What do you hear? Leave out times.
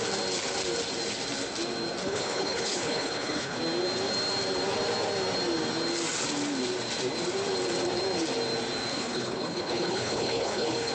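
Vacuum cleaner switching on.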